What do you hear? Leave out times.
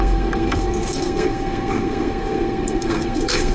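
Scattered light clicks and metallic clinks from hand-handling of oysters, an oyster knife and metal pieces on a cloth-covered table, over a steady hum.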